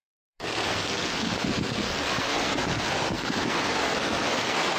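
Storm wind buffeting the microphone over surf washing in around pier pilings, a loud steady rush with irregular low thumps of wind. It starts suddenly about half a second in, after silence.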